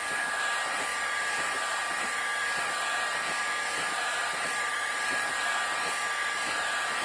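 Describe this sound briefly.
Electric heat gun running steadily, blowing hot air, with a steady motor-fan whine of two constant tones over the rush of air.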